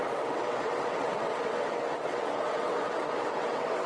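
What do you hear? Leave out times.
Steady whine and hum of radio-controlled model trucks' electric motors and gearboxes driving.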